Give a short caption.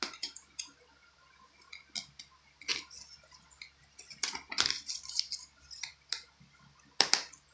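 A plastic Blu-ray case and its paper inserts being handled: a scattered string of clicks, taps and paper rustles.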